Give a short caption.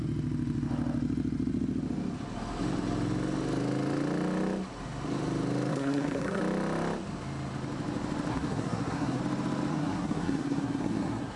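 Royal Enfield 650 parallel-twin engine running through a Tec Stinger 2-into-1 exhaust, freshly started and idling.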